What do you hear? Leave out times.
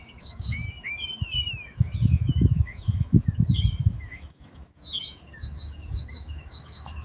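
Small birds singing.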